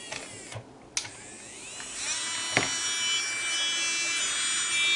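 Electric nail drill (e-file) motor switched on about one and a half seconds in, its whine rising in pitch as it spins up, then running steadily at a high pitch. A light click comes just before it starts and another about a second after.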